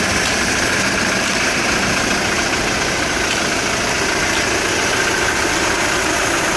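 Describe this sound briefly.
Hyundai Porter refrigerated truck's engine idling steadily.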